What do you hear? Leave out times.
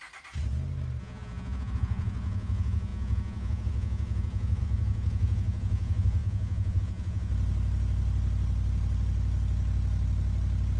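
Ram 1500's 5.7 Hemi V8 exhaust through a Magnaflow muffler with resonators.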